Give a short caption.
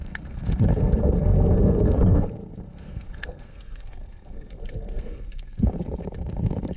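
Muffled sloshing and rumbling of seawater around a camera at or just under the surface.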